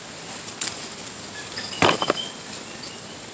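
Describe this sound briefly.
Tomato plants rustling as they are handled.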